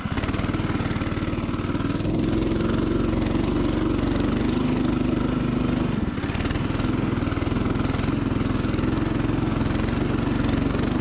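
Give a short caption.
Small petrol engine of a motorized snowboard running hard under load on an uphill climb, its note swelling and easing with the throttle.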